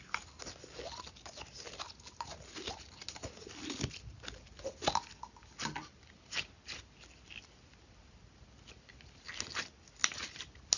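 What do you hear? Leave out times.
Hands squeezing, stretching and pressing glossy slime: irregular sticky clicks, crackles and small squeaks, in two busy stretches with a quieter gap between.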